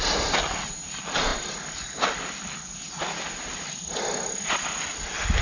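Irregular footsteps on a muddy, pebbly creek bank and through weeds, with a steady high-pitched insect trill behind them.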